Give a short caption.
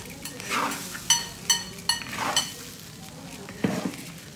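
Metal spatula scraping and clanking against a pan as a large batch of glutinous rice is stir-fried, over a sizzle of frying.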